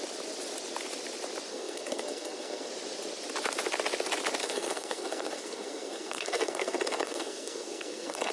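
A long-handled hand tool scraping and digging through loose, stony soil, in three bursts of rapid clicking and scraping: the first about a third of the way in, the next a little past halfway, the last near the end.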